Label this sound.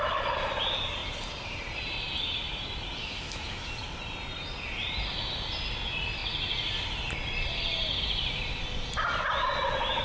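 wild turkey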